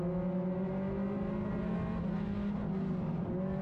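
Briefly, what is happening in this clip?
Mini stock race car's engine at racing speed, heard from inside the cockpit.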